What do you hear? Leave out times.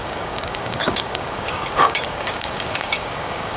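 Small wood fire crackling and popping in a metal fire pan.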